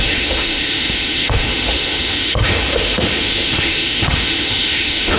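Basketball dribbled on asphalt: a handful of sharp single bounces about a second apart, then scuffing footsteps near the end as the player runs in and jumps.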